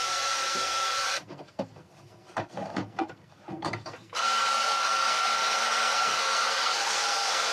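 Super Stripper 1500 heat gun running with a steady hiss and a thin whine, heating a hose end to soften it. It stops about one and a half seconds in, leaving a few sharp clicks and knocks of hands working at the hose fittings, then starts again about four seconds in and runs steadily.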